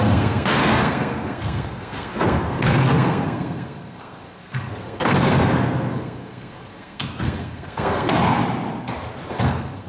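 Bodies landing hard on the floor in martial-arts break falls and throws: a series of heavy thuds a second or two apart, each trailing off in echo.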